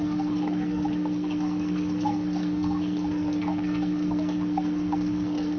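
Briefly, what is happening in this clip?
Aquarium filter running: a steady low hum with water trickling and dripping, and many small scattered ticks of falling drops.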